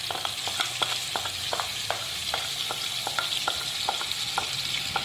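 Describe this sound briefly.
Marinated chicken pieces sizzling in very hot oil in a wok as the yogurt marinade is scraped in from a glass bowl.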